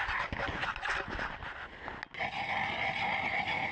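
Crunching and handling noise in snow, then about two seconds in a hand-cranked ice auger grinding steadily into the ice, its blades shaving through with a continuous scraping whine.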